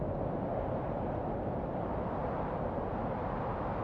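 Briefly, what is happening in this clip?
A quiet, steady low rumbling noise.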